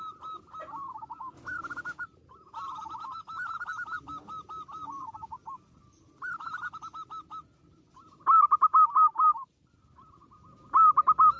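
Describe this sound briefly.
Zebra dove singing.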